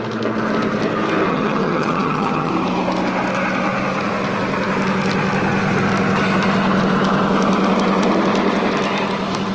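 A DCC sound decoder in a Bachmann OO-gauge Class 55 Deltic model plays the Deltic's diesel engine sound through an EM2 speaker as the model runs past under power. It grows louder as the loco approaches, is loudest a couple of seconds before the end, then eases off. Light clicking from the wheels on the track comes through near the end.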